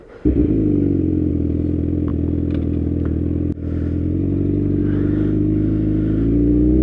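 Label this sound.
motorcycle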